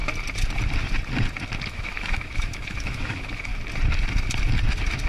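Mountain bike rolling down a rocky singletrack: the tyres crunch over loose rock, the bike rattles with frequent knocks, and wind buffets the handlebar-level microphone as a low rumble.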